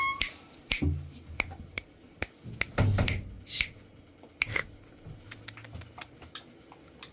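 A baby's hands tapping and slapping the plastic tray of a baby walker: irregular sharp taps with a few duller thumps, and a short high squeak about half a second in.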